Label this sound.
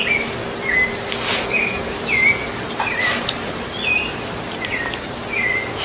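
animal chirps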